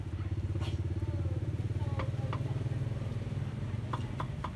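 A motorcycle engine running close by with a steady low drone, and a meat cleaver chopping on a round chopping block: a couple of chops in the middle, then a quick run of about four chops a second near the end.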